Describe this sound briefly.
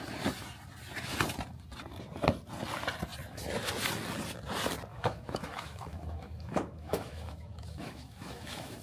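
Irregular clicks, knocks and scrapes of hands working.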